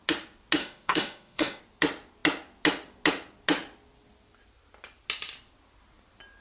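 Hammer tapping a pickle fork (ball joint separator) wedged between a tie rod end and the steering bell crank of a 1943 Willys MB: about ten sharp, ringing metal-on-metal strikes at an even pace, roughly two and a half a second, stopping about four seconds in as the tie rod end breaks free. A faint brief clatter follows.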